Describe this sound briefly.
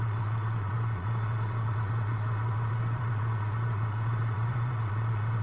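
Samsung front-loading washing machine in its 1200 RPM spin cycle, the drum spinning at full speed: a steady, loud low hum with a fainter steady whine above it.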